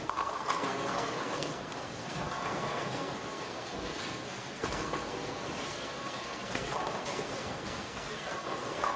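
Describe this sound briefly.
Bowling alley ambience: a continuous rumble of bowling balls rolling down the lanes.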